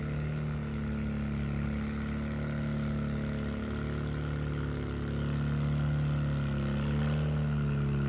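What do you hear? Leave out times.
Farmall Super H tractor's four-cylinder engine running steadily under load as it pulls a weight-transfer sled.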